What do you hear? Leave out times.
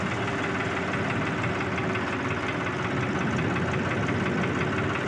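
Diesel tractor engine running steadily at low speed under load while pulling a tined cultivator between crop rows, heard from the driver's seat.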